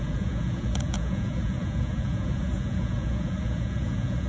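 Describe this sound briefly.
Steady low rumble of jet engines and rushing air inside an airliner cabin during descent, with a few faint clicks.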